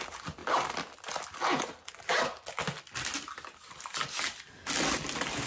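Packaging crinkling and rustling in several short bursts about a second apart as items are handled in a box.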